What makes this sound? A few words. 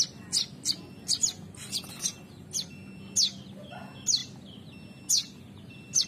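bird chicks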